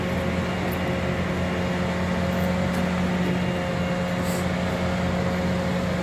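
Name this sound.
machinery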